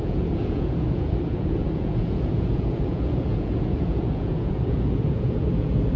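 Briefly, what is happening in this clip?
Automatic car wash heard from inside the car: a steady, muffled rumble of water jets and spinning wash brushes striking the body and windshield.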